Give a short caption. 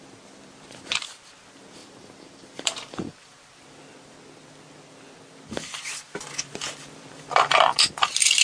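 Hands handling and fitting small 3D-printed plastic boat parts: scattered light clicks and taps.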